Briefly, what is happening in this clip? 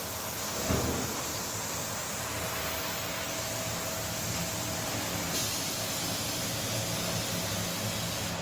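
Snack flavour-coating drum running, the stainless-steel drum turning and tumbling the pellets, with steady machine noise and hiss.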